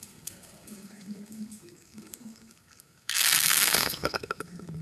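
A plastic dog travel water bottle and its bowl of water being handled. About three seconds in there is a sudden loud rush of noise lasting under a second, followed by a few faint clicks.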